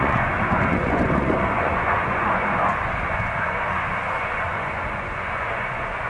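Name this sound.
gas flare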